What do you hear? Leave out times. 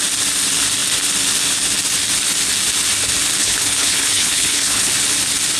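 Medium shrimp searing in a hot nonstick pan, left untouched: a steady, even sizzle, with a faint steady hum beneath it.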